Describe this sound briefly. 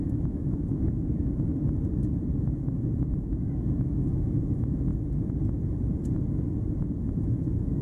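Steady low rumble of a Boeing 777-200ER's Rolls-Royce Trent engines and rushing air, heard inside the passenger cabin from a window seat during the climb after takeoff.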